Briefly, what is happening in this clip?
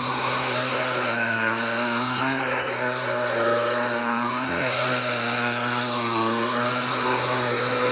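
Gasoline chainsaw running at high revs while cutting into a log, its engine pitch sagging and recovering again and again as the chain bites into the wood.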